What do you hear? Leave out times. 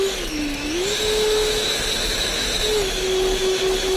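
The RC model F-14 Tomcat's electric motor whines as it taxis on the ground, its pitch rising and falling with the throttle.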